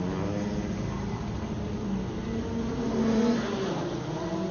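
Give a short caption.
A motor engine running loudly and continuously, its pitch wavering up and down unevenly as the revs change.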